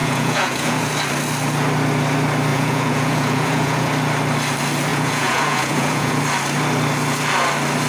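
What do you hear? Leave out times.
Small engine-driven chaff cutter running steadily while chopping dry rice straw fed in by hand, a constant engine drone with rough crackling from the blades cutting the straw.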